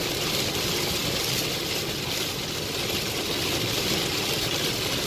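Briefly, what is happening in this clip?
Heavy rain falling on a moving car's windshield and roof, mixed with tyre noise on the wet road, heard from inside the car as a steady hiss over a low rumble.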